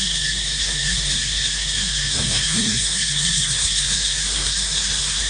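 Steady, high-pitched drone of an insect chorus, with a low steady hum underneath. A couple of faint short calls come about two and a half seconds in.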